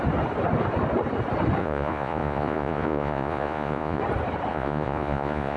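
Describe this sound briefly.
Steady, even rush of wind and road noise from a motorcycle moving at speed.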